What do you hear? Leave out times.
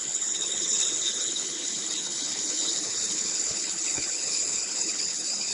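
Pégas fine-cut band saw slicing a thin butterfly-shaped piece off a profiled wooden block, the blade cutting with a steady high-pitched squeal and hiss.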